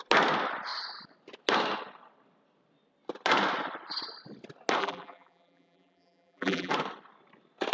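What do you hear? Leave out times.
A squash rally on a glass court.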